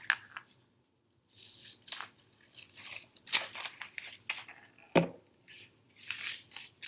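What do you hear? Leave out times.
Scissors snipping through glossy magazine paper, a run of short crisp cuts with the rustle of the page being turned and handled.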